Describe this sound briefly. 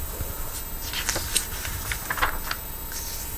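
Glossy magazine page being turned by hand.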